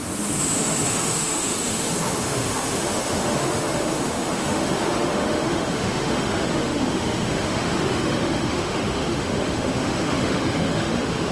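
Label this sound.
steam train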